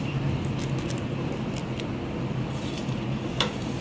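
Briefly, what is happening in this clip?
Steady low background hum with a few faint light ticks.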